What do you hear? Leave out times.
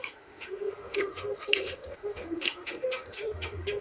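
A man chewing onion pakoda, fried onion fritters, close to a clip-on microphone. Wet mouth sounds with many quick, irregular clicks.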